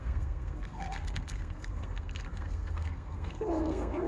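Cats crunching dry kibble: many quick, irregular crunching clicks over a low steady rumble. Near the end comes a short wavering cry.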